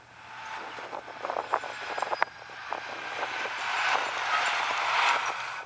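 Outdoor road ambience: a noise that fades in and swells steadily over several seconds, like road traffic drawing near, with a few light clicks around two seconds in, then fades out just before the end.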